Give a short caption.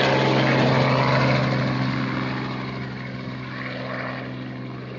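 Robinson R44 helicopter's engine and rotor running loud and steady while it lifts off into a low hover.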